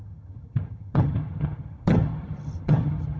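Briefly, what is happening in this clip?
Aerial firework shells exploding in a display, each bang trailing off in echo.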